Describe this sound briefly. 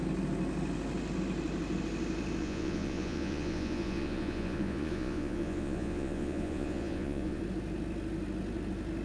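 16 kVA diesel generator set with a Stamford alternator, enclosed in a soundproof canopy, running steadily at constant speed on test.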